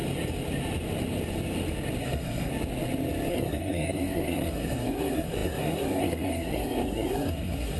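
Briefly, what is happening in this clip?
Subaru Forester XT's turbocharged flat-four engine and tyre noise heard from inside the cabin while cruising at highway speed, the engine note wavering a little in pitch.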